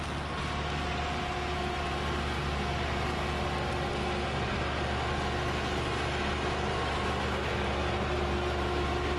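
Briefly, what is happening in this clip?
Başak 2075 Plus tractor's diesel engine running steadily under load while it pulls and powers a working small square baler.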